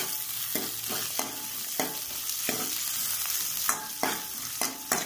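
Shallots and garlic frying in hot oil with cumin seeds in an aluminium kadai: a steady sizzle, with a steel ladle scraping and clicking against the pan at irregular intervals as it stirs them.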